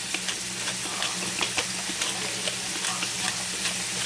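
Shrimp frying in butter in a nonstick skillet, a steady sizzle with frequent small sharp pops.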